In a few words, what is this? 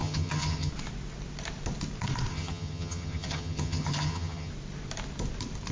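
keyboard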